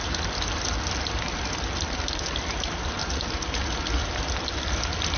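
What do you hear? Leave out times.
Thin streams of water trickling down a mossy rock face, a steady splashing with many small drips and patters, over a steady low rumble.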